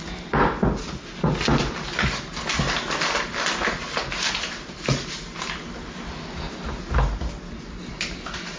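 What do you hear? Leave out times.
Sharp knocks and clunks of a pie plate against a stone countertop while sticky pastry is pressed into it by hand.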